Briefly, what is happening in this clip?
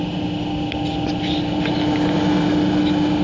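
Jones and Shipman 1307 universal cylindrical grinder running: its motors give a steady hum.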